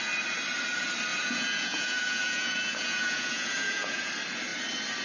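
Steady mechanical hum and hiss with a faint high, wavering whine, broken by a few faint clicks.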